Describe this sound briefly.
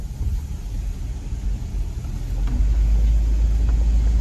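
Car driving slowly, heard from inside the cabin.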